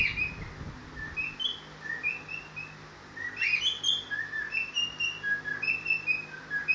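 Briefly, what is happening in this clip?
Cockatiel courtship whistling: quick runs of short chirped and whistled notes as the male entices his mate into the nest box.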